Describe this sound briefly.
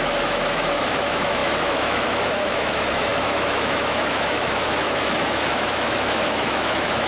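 Water rushing into a canal lock chamber through the upstream gate's open sluices as the lock fills, a loud, steady rush.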